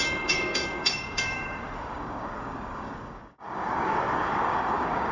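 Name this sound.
passenger train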